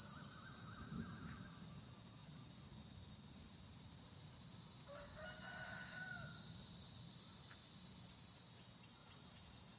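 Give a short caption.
Cicadas in the trees calling in a continuous, loud, high-pitched drone.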